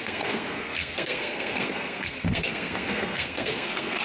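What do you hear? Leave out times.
Fireworks going off in numbers all around: a dense, irregular run of bangs and cracks over a constant crackling haze.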